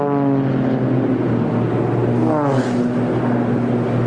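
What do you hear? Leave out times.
Aerobatic race plane's propeller engine (Extra 330LX) running hard. Its pitch sweeps up and falls away again and again as the plane flies past and turns.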